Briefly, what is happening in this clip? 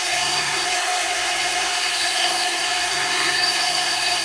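Dongcheng DJC30 900 W magnetic drill running with a 30 mm carbide annular cutter in steel.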